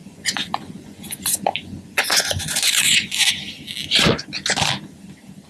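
Protective paper film being peeled off a new iPhone 12 Pro's screen: small handling clicks and rustles, a longer crackling peel, then two sharp, louder crinkles of the film near the end.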